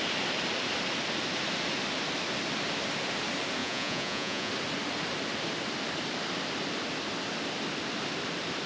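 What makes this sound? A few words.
waterfall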